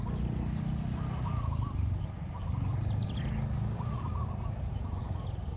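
A steady low rumble under a small bird's short chirping call, repeated every second or so; a brief higher twitter comes about three seconds in.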